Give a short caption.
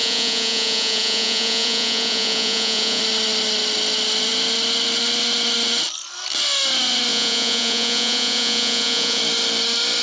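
Bauer 7.5 amp corded hammer drill boring into a concrete driveway with a masonry bit, its motor running at a steady whine.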